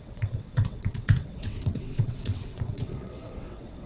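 Typing on a computer keyboard: a quick, irregular run of about ten faint keystrokes.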